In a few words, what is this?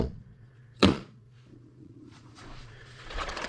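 metal panel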